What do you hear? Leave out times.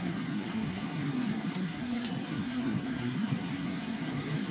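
A steady machine hum throughout.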